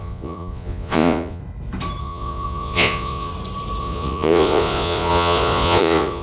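Small competition robot running on its own: a thin, steady electric-motor whine that comes and goes, a rushing stretch of motor noise in the second half, and four sharp knocks from the robot's frame and mechanism about a second and a half apart.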